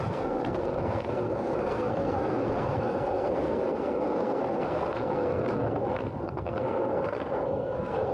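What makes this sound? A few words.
skateboard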